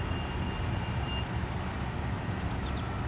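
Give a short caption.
Heavy diesel machinery rumbling steadily, with a backup alarm beeping in long stretches and a few sharp clicks.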